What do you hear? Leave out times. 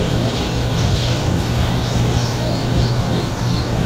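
Small birds chirping and singing, many short high calls overlapping without pause, over a steady low hum.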